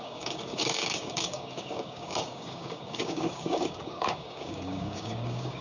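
A polystyrene foam shipping box being handled and opened: scattered sharp clicks and knocks, with a brief tearing rustle about half a second in.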